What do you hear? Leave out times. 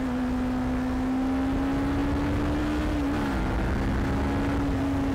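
Kawasaki Ninja 400 parallel-twin engine pulling steadily at highway speed, loud over heavy wind noise on the microphone.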